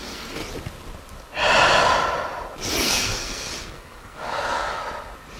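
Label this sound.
breathing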